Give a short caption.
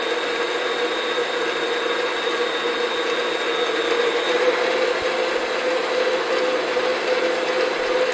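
Stand mixer motor running steadily with its flat beater turning through cake batter as whole eggs are beaten in one at a time.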